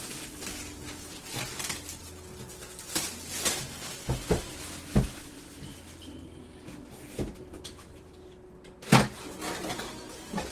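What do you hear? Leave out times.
Cardboard shoe box (a Hit Parade Autographed Kicks Edition box) being handled and opened by hand: scattered knocks and scrapes of cardboard.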